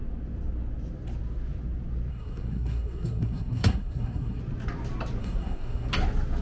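Low, steady rumble of a standing train, with a sharp click about four seconds in and another just after six seconds as a hand works the latch and slides the compartment's glass door.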